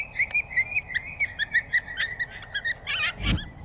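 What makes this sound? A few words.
coyote call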